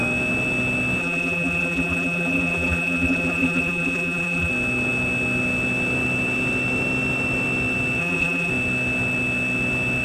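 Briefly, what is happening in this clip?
Skywalker FPV plane's electric motor and propeller running steadily in flight, heard through the onboard camera: a steady high whine and low hum over air noise.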